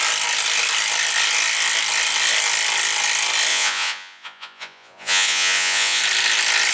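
Power wrench spinning a socket on a long extension to run out an exhaust hanger bolt. It runs steadily for about four seconds, stops briefly with a few clicks, then runs again for about three seconds.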